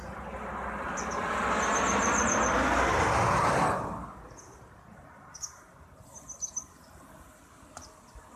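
A vehicle passing: its noise swells over about four seconds and cuts off sharply. Short, high-pitched chirps in quick series come during and after it.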